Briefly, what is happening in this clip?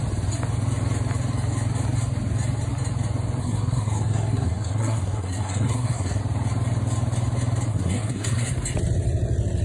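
Off-road vehicle engines running steadily while driving along a dirt trail, a constant low hum with engine and road noise.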